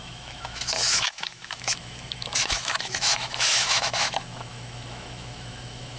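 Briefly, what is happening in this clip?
A cat scuffling and scratching on carpet in short bursts of rustling with sharp clicks, over a steady low hum.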